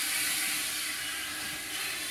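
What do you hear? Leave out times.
LSWR T3 class 4-4-0 steam locomotive hissing loudly with escaping steam as it moves slowly off, a steady hiss that grows slightly fainter as it draws away.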